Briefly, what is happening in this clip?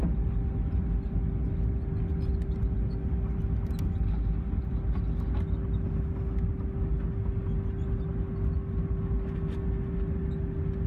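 Cabin noise of an Airbus A320 touching down and rolling out on the runway: a loud, steady rumble from the wheels and airframe with the jet engines' steady hum over it.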